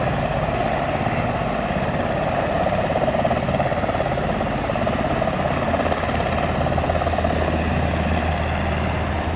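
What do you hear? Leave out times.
Two UH-60 Black Hawk helicopters running on the ground, their twin turboshaft engines and main rotors turning at a steady pace before take-off.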